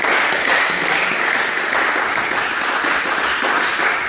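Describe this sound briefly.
Spectators applauding as a table tennis game ends.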